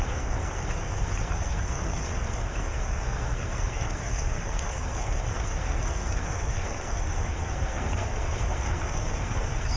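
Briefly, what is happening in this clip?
Small tidal creek trickling steadily over a gravel bar, with a low steady rumble underneath.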